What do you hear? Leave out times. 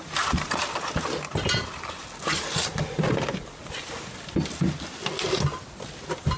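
Soft, scattered knocks and light rustling as things are handled and set down on a worktable.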